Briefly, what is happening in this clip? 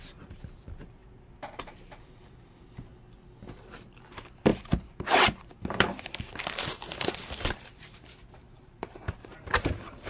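Foil wrappers of 2017-18 Panini Status basketball card packs crinkling and tearing as they are handled and ripped open by hand.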